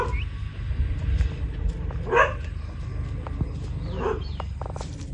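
A dog barking: three short barks about two seconds apart.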